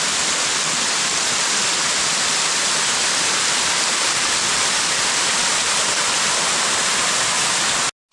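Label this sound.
waterfall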